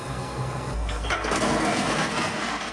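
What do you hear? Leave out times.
Foundry machinery running.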